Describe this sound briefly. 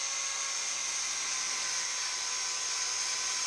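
Handheld rotary tool engraving into a small aluminium plate, its motor running with a steady high-pitched whine and the bit scratching on the metal.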